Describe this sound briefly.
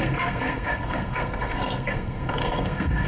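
Phillips screwdriver threading a screw into the sheet-metal capacitor retaining bracket in a microwave oven's base, with faint, irregular small metal clicks and ticks as the screw turns.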